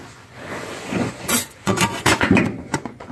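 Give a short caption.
Metallic clatter of copper sheet being handled in a sheet-metal finger brake.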